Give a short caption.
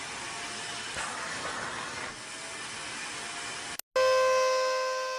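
Vacuum cleaner running with a steady rushing hiss of suction.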